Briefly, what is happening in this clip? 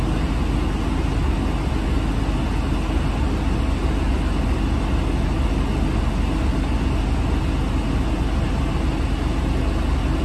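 Steady low engine and road rumble heard inside a city bus cabin as it moves slowly in heavy traffic.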